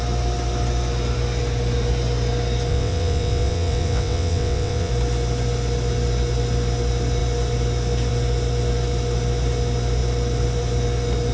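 Steady electrical hum with a couple of faint, constant higher tones; nothing else stands out.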